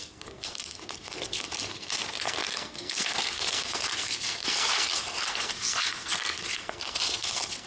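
Clear plastic binder envelope and a stack of Canadian polymer banknotes crinkling and rustling as the bills are slid into the envelope, in uneven spurts with small sharp clicks.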